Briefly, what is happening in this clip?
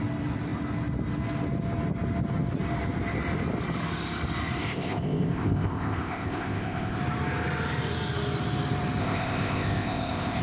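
Road and engine noise from riding in a moving vehicle through city traffic, steady throughout.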